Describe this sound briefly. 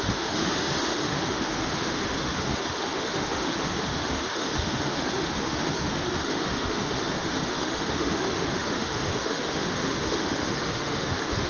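Steady rushing of fast-flowing river water around concrete stepping stones.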